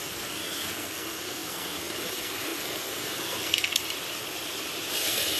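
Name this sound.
stream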